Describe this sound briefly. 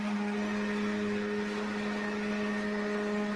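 Concrete-pouring machinery running with a steady, unchanging hum while fresh concrete is compacted on a roof slab.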